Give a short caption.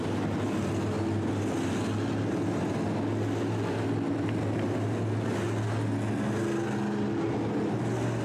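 A field of IMCA Sport Mod dirt-track race cars running their V8 engines hard at racing speed as the pack passes. The engine noise is loud and continuous, with many engines layered and rising and falling in pitch as cars go by.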